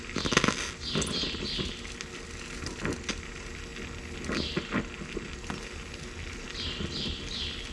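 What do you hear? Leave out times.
Oxy-acetylene brazing torch flame hissing steadily on sheet metal as brass rod is melted in.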